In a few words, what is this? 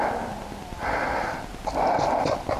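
breathing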